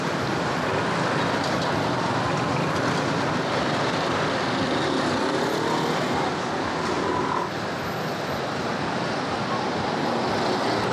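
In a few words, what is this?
street traffic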